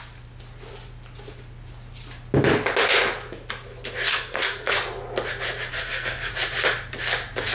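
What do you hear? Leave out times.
Vinyl decal sheets and transfer tape being handled and rubbed with a plastic squeegee.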